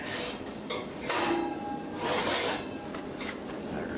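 Metal baking sheet and oven rack being pulled out of an oven: a sliding scrape, then a sharp metallic clank that rings on about one and a half seconds in, then another scrape.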